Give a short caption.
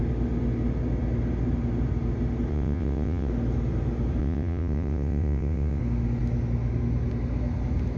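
Ship diesel engines running with a steady low rumble and hum.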